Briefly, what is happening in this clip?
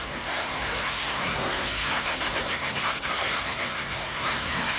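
High-pressure hot-water jet from a pressure-washer lance blasting the metal body panels and a wheel of a minibus.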